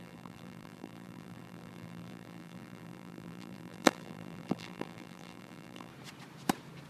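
Tennis racquet strikes on the ball: a sharp pop of a serve about three and a half seconds in, two fainter knocks soon after, and another sharp pop of a forehand near the end. A low steady hum runs underneath.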